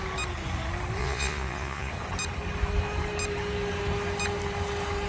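Electric RC speedboat's motor whining steadily out on the water, its pitch dipping and recovering about half a second in. A faint short beep repeats about once a second, over low wind noise on the microphone.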